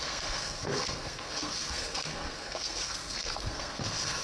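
Paddles of an OC6 outrigger canoe crew catching and pulling through the water, a splash every second or so in the stroke rhythm, over a steady rush of water and wind.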